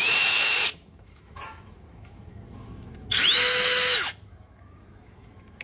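Cordless brushless impact drivers triggered briefly at no load: each pull is a high motor whine that rises quickly, holds for under a second and falls away. Two pulls about three seconds apart, the second with a lower note.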